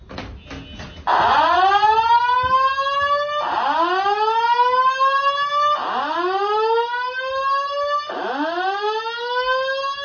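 Simplex 4100ES voice evacuation fire alarm sounding its whoop alert tone: a loud tone sweeping upward over about two seconds, then restarting, again and again. A few knocks come first, and the tone starts about a second in.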